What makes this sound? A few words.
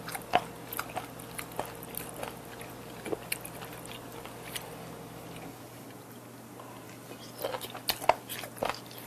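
chewing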